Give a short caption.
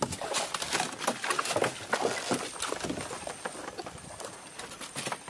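Scattered light knocks and clicks of gear being handled in a wooden boat.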